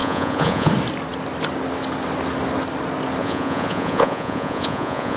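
A steady mechanical hum with a constant low drone, with a few light clicks and taps over it.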